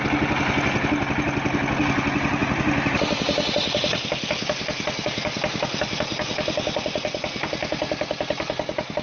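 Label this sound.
circular saw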